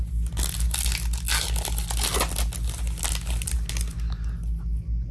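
Foil trading-card pack wrapper crinkling and tearing as a pack is opened, a dense run of crackles from about half a second in that dies away after about four seconds. A steady low hum runs underneath.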